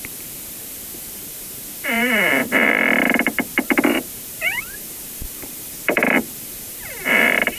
In the Eucalyptus stand
Eucalyptus trees rub together in the wind